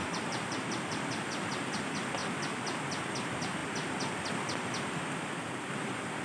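River rapids rushing steadily over rocks, with a fast run of short, high, downward chirps, about four a second, that stops about four and a half seconds in.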